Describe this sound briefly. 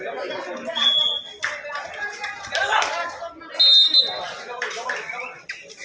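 Voices of players and onlookers calling out during a kabaddi raid.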